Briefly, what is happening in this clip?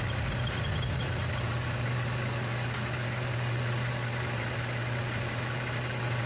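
Metal lathe running steadily with a low hum, turning a crankshaft while its thread is recut.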